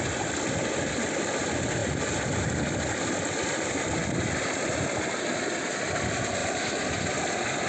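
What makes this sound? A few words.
digging stick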